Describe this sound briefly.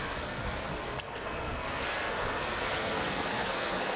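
Strong wind buffeting the microphone, mixed with the steady rush of surf.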